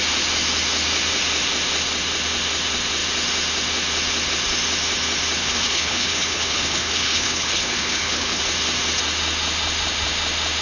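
Belt grinder running with a carbon-steel knife blade held against the belt on the platen, a steady grinding hiss over the motor's hum, while the bevel is finish-ground freehand. Near the end the hiss changes slightly as the blade comes off the belt.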